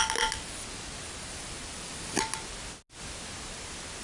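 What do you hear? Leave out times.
Metal tongs pushing down through kinetic sand and clinking on a glass plate.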